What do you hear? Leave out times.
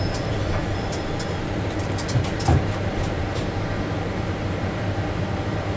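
Tram running through a tunnel: steady motor hum and rolling noise with a few held tones.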